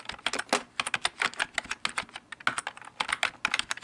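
Fast typing on a computer keyboard: a quick, uneven run of key clicks.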